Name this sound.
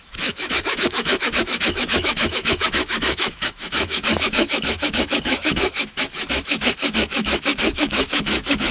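hand saw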